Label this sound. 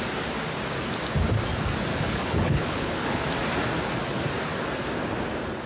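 thunderstorm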